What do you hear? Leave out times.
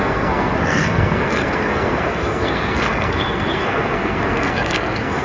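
Steady outdoor background noise with a few short, faint calls from waterfowl scattered through it.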